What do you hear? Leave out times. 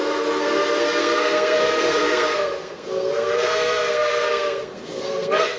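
Steam locomotive's chime whistle, sounding several notes at once as a chord. It gives two long blasts.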